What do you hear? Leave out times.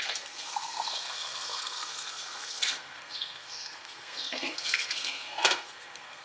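Thin fish curry heating in a pan on the stove.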